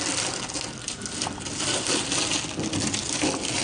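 Black plastic garbage bag crinkling faintly and irregularly as hands fold it over the trash can's inner retaining frame and push it down.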